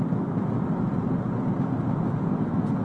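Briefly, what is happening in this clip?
Steady in-flight cabin noise of a Boeing 777-300ER, heard from a window seat: an even rush of airflow and the drone of its GE90 engines, deep and unchanging.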